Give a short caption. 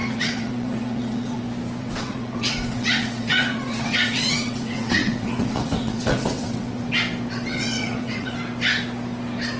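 Boston terrier puppies yipping and whining in short, high-pitched cries that come in clusters, over a steady low hum.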